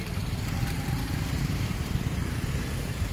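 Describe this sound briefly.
Motor vehicles in a convoy running with a steady engine rumble. Horns toot a few times and people shout over it.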